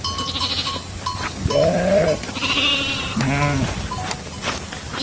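A flock of sheep and goats bleating: two loud bleats, about one and a half and three seconds in, with fainter high-pitched calls around them.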